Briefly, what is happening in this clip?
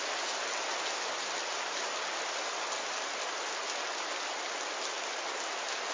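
Heavy rain falling steadily: an even hiss of countless drops with no let-up.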